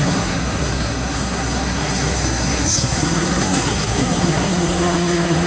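John Deere tractor's diesel engine revving up and held at high revs under load as it pulls a combine harvester stuck in deep mud. Its pitch shifts slightly about two and a half seconds in.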